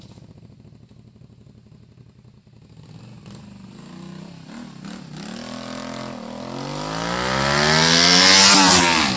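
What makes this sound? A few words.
motorcycle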